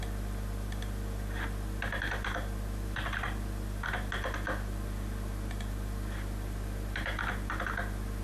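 Computer keyboard typing in short bursts of a few quick keystrokes: three bursts between about two and four and a half seconds in, and another about seven seconds in. A steady low electrical hum runs underneath.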